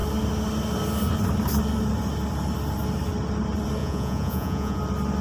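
XCMG XE215C hydraulic excavator's diesel engine running steadily under digging load, heard from inside the cab, with a thin steady whine over the low engine sound.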